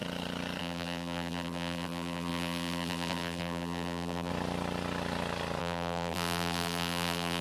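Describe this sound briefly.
Honda iGXV800 V-twin petrol engine of a Stella URS100 tracked rotary mower running steadily at working speed while the mower cuts through brush.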